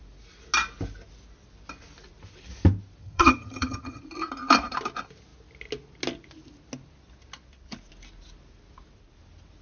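Glass jam jar knocking and clinking against its metal lid, a brass lamp fitting and PVC pipe as it is handled and fitted. A dull knock comes about two and a half seconds in, then a busy run of ringing clinks and rattles for nearly two seconds, then a few scattered light taps.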